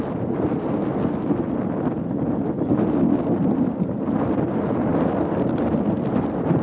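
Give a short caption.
Wind buffeting the microphone over a steady low hum, with a few faint, short high chirps.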